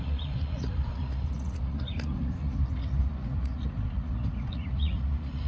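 Small birds chirping now and then in short high calls over a steady low rumble.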